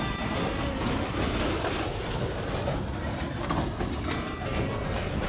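Wind rumbling on the microphone, a steady low buffeting, over faint background voices.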